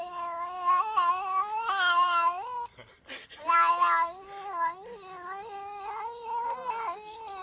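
Black-and-white tuxedo cat meowing in long, drawn-out yowls, wavering a little in pitch; the call breaks off about three seconds in, then starts again and runs on.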